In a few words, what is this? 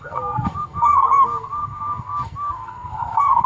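zebra dove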